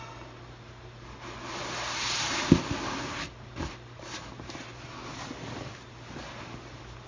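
A rush of air hissing for about two seconds, ending in a single sharp knock, then a softer knock about a second later, with faint rustling of clothes and balloon rubber being handled.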